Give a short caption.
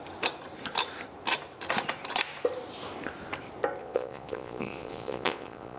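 Irregular metal clinks and knocks, some with a brief ring, as a front wheel and its spacers are worked into a mini dirt bike's front fork by hand.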